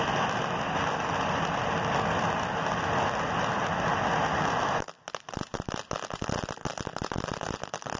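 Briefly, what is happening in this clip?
Keystone Fireworks' Tye Dye Surprise cone fountain burning.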